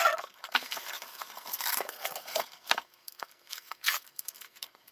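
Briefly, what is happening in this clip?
A taped cardboard box being opened with a box cutter and by hand: cardboard scraping and rustling, with packing tape ripping off in several short squeaky screeches, and paper and plastic wrap crinkling.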